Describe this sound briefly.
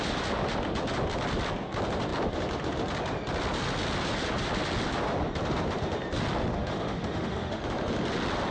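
A street batteria of firecracker chains bursting in a fast, unbroken crackle of sharp bangs, like machine-gun fire, with only a few brief breaks.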